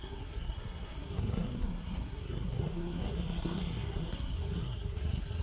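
Yamaha Mio i 125S scooter riding in slow city traffic: its small single-cylinder engine running under a rough low rumble of road and wind noise, with a steadier engine drone from about one and a half seconds in.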